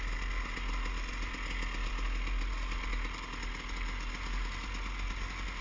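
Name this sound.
dirt bike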